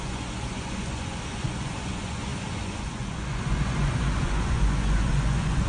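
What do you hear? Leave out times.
Road noise inside a moving car: a steady low rumble of engine and tyres in slow traffic.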